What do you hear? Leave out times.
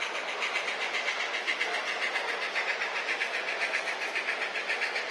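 Bachmann N-scale K4 steam locomotive's DCC sound decoder chuffing through its small onboard speaker, a rapid, even, steady beat with a thin, tinny character.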